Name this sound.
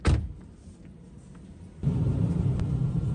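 car door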